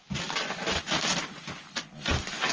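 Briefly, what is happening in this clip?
Plastic wrapping on a compressed bale of fiberglass batt insulation being slit with a knife and pulled open: irregular crinkling and rustling.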